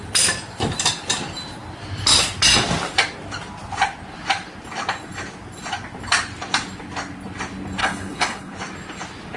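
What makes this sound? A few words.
hand tools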